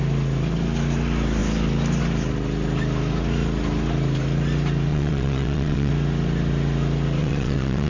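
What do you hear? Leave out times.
Polaris RZR Turbo side-by-side engine running at low, gently varying revs while crawling a rough trail, heard from inside the cab.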